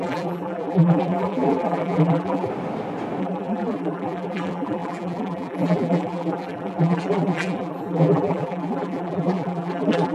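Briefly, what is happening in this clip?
Running sound of a JR Kyushu 303 series electric train heard inside the motor car.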